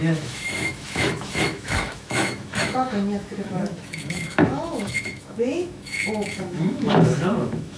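Metal corkscrew clicking, scraping and clinking against the neck of a glass wine bottle as it is worked into an old, dried-out cork that will not come out. There are many small sharp clicks, some with a short metallic ring.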